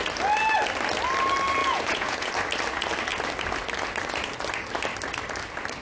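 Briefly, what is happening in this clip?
Audience applauding.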